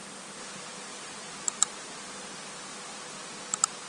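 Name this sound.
click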